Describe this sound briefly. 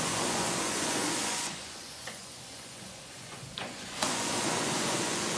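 Carpet steam-cleaning wand spraying and sucking as it is drawn across carpet.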